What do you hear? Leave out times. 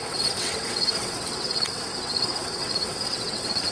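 Insects, cricket-like, chirping in a steady run of high, evenly repeating pulses.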